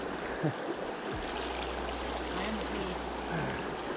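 Shallow river current rushing and splashing over rocks close to the microphone, a steady even wash of water.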